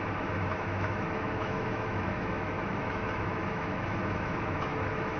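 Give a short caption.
Minced garlic sizzling steadily in hot oil in a frying pan.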